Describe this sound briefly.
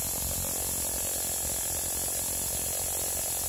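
Tesla coil running continuously, its small streamers off the topload making a loud, steady, unbroken buzzing hiss, a test run after retuning the primary coil.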